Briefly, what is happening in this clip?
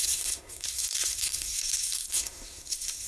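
Close-miked crinkling and crackling of candy packaging being handled.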